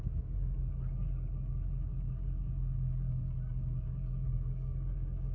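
Inside the cab of a 2003 Ford F-350, its 6.0-litre turbo-diesel V8 running at idle with a steady low hum.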